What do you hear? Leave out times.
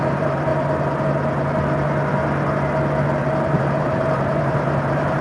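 Diesel locomotives of a Union Pacific manifest freight running as they approach: a steady engine drone with a low hum and a fainter higher hum.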